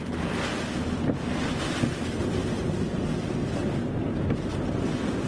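Strong wind and heavy rain buffeting a car in the inflow of a rain-wrapped tornado, with wind rumbling on the microphone: a loud, steady rushing noise.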